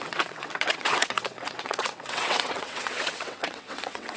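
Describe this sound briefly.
Large plastic shopping bag crinkling and rustling as it is handled and an object is pulled out of it.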